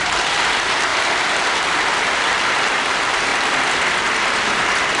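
Audience applauding: dense, even clapping that starts suddenly and holds steady.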